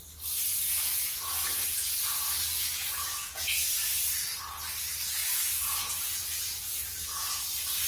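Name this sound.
hose water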